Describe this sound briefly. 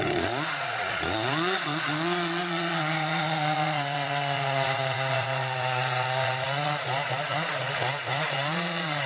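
Two-stroke chainsaw running at high revs while cutting into a large tree trunk. The engine pitch drops repeatedly as the chain bites into the wood and recovers as the load eases.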